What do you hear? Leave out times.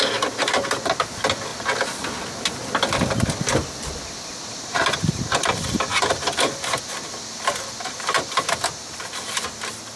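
Handling noise inside a pickup's dashboard radio opening: a string of clicks, rattles and plastic knocks as a wiring harness and its alarm beeper are pushed in behind the dash.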